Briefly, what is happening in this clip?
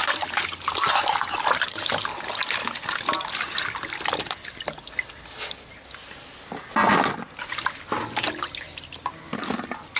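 Hands washing chopped vegetable pieces in water in a steel bowl: irregular splashing and sloshing, with pieces knocking against the metal.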